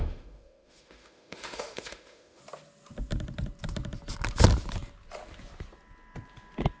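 Handling noise on the crashed FPV drone's camera as it is picked up off the floor: scattered knocks, taps and rustles, the loudest about four and a half seconds in, with footsteps on the tiles. The propellers are not spinning. A faint steady high tone comes in about five and a half seconds in.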